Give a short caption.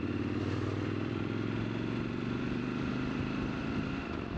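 Triumph Scrambler 1200 XC's parallel-twin engine running as the motorcycle rides through city traffic, with wind and road noise. The engine note holds steady.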